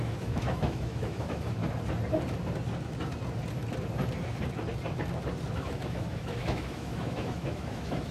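Passenger car of a narrow-gauge tourist train rolling along the track, heard from inside the open-sided car: a steady low rumble with wheel clicks and rattles scattered through it.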